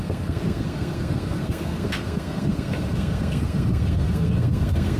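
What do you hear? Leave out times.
City transit bus heard from inside.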